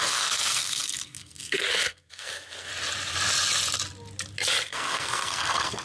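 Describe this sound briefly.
Clams being washed by hand, with water splashing and shells clattering against each other in a basin.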